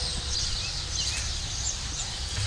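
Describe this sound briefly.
Outdoor ambience.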